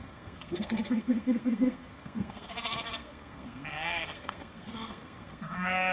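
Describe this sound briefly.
A mixed flock of sheep and goats bleating in several separate calls.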